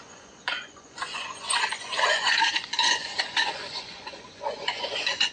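Light clinks, taps and rustling of small camping gear being handled, coming irregularly.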